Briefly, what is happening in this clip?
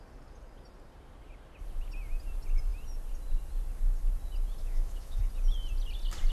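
Small birds chirping and giving fast high trills over a faint outdoor background.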